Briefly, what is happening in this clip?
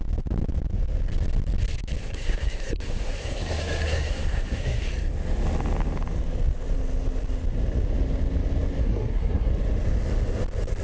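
Heavy wind buffeting the microphone at speed over a steady low road rumble, loud throughout.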